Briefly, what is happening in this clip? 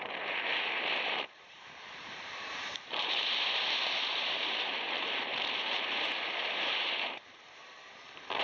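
Airflow rushing over the microphone in paragliding flight. It swells and fades in gusts and drops away suddenly several times.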